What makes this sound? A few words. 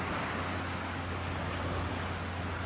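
ocean waves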